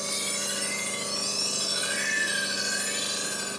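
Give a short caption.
Knife blade held in a sharpening jig and drawn across a spinning abrasive wheel, over the steady hum of the lathe's electric motor. There are three grinding passes.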